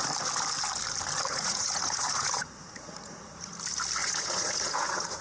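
Tap water running into a plastic bowl of cut potato sticks while a hand swishes them, cutting off sharply about two seconds in. Then fainter water pouring as the bowl is tipped to drain.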